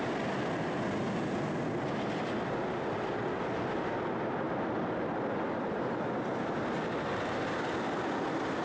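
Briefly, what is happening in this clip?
Steady, loud rumbling din of an indoor amusement park hall, with rides running on steel roller-coaster track. It goes on without a break or a clear single event.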